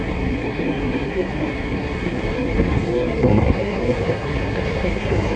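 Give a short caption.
SNCB Class 18 electric locomotive hauling M6 double-deck coaches past at close range: a several-toned electric whine from its traction drive rises steadily in pitch as the train gathers speed, over the rumble of wheels on rail, with a few knocks from the track.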